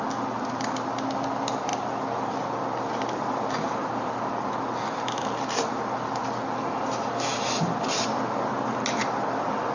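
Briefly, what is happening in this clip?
Thin wooden stick scraping stripped paint sludge from the metal base of a dial-indicator stand, a series of short, faint scratchy scrapes and clicks over a steady background hum.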